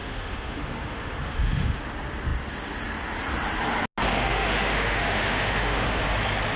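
Outdoor street ambience: a steady rumbling hiss, with three short hissing swells in the first half and a brief dropout about three and a half seconds in where the footage cuts.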